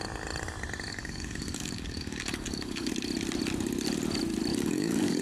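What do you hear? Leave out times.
RCGF 26cc single-cylinder two-stroke gas engine of an RC Pitts Special biplane running at low throttle as it lands.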